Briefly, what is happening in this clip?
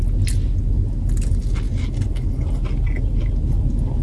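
A person chewing a bread-roll sandwich.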